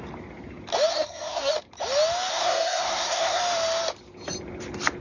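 Cordless drill triggered in two short bursts, its motor whining up in pitch each time, then held for about two seconds at a steady speed before stopping.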